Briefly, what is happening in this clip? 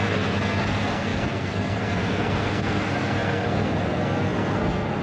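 Rollback recovery truck's engine running steadily as the truck is winched forward through soft sand, with its rear wheels in deep ruts.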